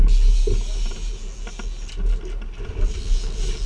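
Steady low rumble and hiss of a small fishing boat at sea, with a few short knocks and clicks.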